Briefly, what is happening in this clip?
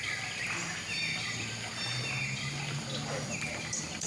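Outdoor ambience with a string of short, high chirps that fall in pitch, over a steady high-pitched tone.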